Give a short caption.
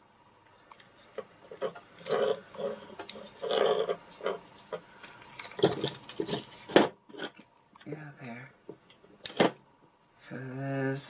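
Scattered small clicks and taps of steel pliers and a toy robot's plastic gearbox being handled as the pliers work at its small plastic gears.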